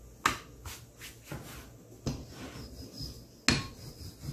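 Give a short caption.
Rolling pin working dough flat on a wooden chopping board.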